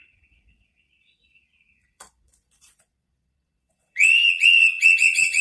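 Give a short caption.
Orange-headed thrush singing loud whistled phrases.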